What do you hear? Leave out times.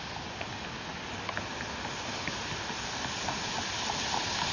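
Car and road noise on rain-soaked streets.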